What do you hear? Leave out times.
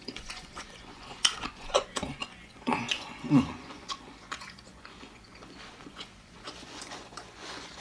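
Deep-fried chicken being bitten and chewed.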